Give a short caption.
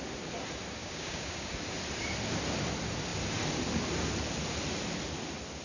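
Ocean surf breaking on the shore.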